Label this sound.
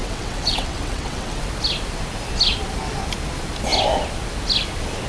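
bird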